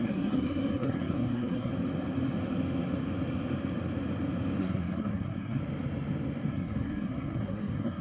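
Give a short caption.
Yanmar rice combine harvester running steadily while it cuts through the paddy, its engine and threshing drum giving a constant mechanical hum with a held pitch. It grows gradually fainter as the machine moves away.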